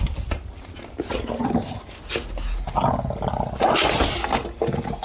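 English bulldog chewing and gnawing on a wooden skateboard deck, with irregular clicks and scrapes of teeth on the board and the dog's own grunting breaths, busiest about three to four and a half seconds in.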